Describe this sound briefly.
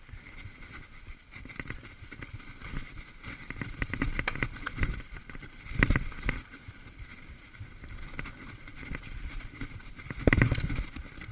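Mountain bike riding down a rough dirt and rock singletrack: tyres rolling and crunching over the trail while the bike rattles and knocks over bumps, with several clusters of heavier jolts.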